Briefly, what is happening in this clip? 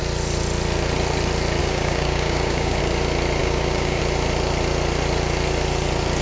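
Honda 5-horsepower pressure washer engine running under load, surging in speed with its pitch shifting now and then, over the hiss of the spray wand hitting concrete. The surging marks a running fault that a little choke clears up, the sign of a lean-running carburettor.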